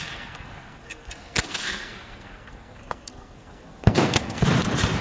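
Black-powder muskets firing blanks: a sharp shot about a second in, then a ragged burst of several shots about three and a half seconds in, each shot trailing off in a rolling echo.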